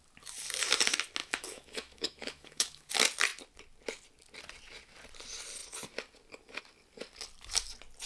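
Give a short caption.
Close-miked eating: a person biting into and chewing crunchy food, with many short crisp crunches.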